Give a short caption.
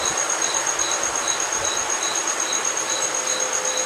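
Insects chirping in the background.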